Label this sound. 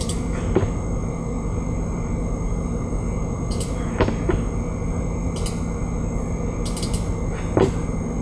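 mouse click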